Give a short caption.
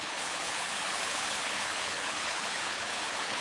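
Steady rushing hiss of waves breaking and choppy sea water.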